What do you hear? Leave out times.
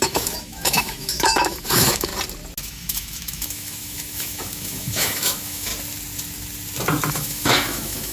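Irregular clinks, taps and scrapes of metal on clay charcoal stoves as the charcoal is stirred and a wire grill rack is handled.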